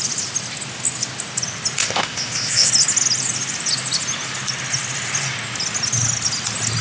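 Hand pruners (secateurs) snipping soft green pine candles: three faint, sharp clicks about two to three seconds apart. Faint high-pitched chirping runs in the background.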